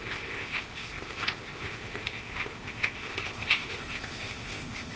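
Gloved hands working hair dye into a loc: faint scattered sticky clicks and rustles over a low steady room hum.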